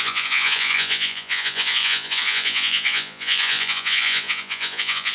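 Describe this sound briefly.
Typing sound test on a Nuphy Halo96 mechanical keyboard with its stock Gateron Baby Kangaroo switches and thick keycaps.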